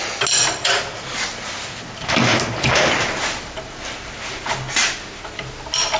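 Metal tool clinks and scrapes as a steel ring spanner is handled and fitted onto the nozzle nut of a Bosch common rail injector held in a clamping device, to loosen it. Sharp ringing clinks near the start and near the end, with a louder scrape about two seconds in.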